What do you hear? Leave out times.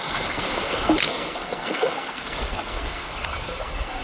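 Shallow river water flowing and rippling over a stony bed, a steady rush.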